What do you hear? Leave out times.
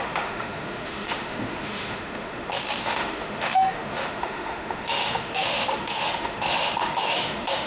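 Plastic clicks and rattles from handling a Philips GC1905 steam iron, its buttons pressed and its temperature dial turned. A few scattered clicks.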